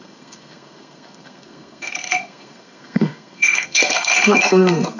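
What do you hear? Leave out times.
A spoon scraping and clinking against the inside of a glazed ceramic salt pot while coarse salt is scooped out, with light taps as the salt is dropped into a plastic tub.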